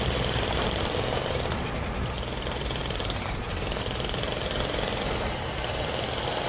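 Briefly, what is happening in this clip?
Loud, continuous mechanical noise.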